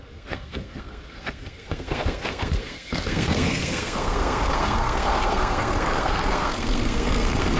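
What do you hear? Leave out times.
Mountain bike being ridden down a rocky dirt trail: tyres rumbling over the ground and the bike rattling.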